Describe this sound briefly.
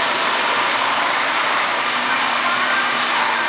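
Sawmill machinery running.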